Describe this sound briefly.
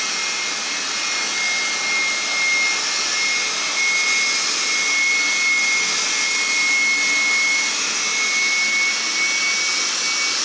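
PROMAKER PRO-SP400 400 W electric blower vacuum running in vacuum mode, picking up sawdust and wood shavings off the floor.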